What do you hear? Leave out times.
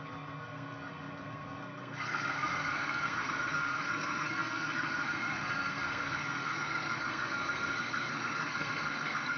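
Metal lathe turning a BMW N54 turbo's cast aluminium compressor housing, its boring tool cutting the bore. Under a steady machine hum.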